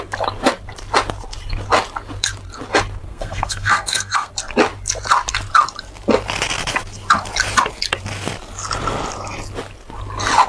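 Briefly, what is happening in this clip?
Frozen ice dusted with matcha powder being bitten and chewed: a dense, irregular run of crisp crunches, with two eaters' crunching layered together.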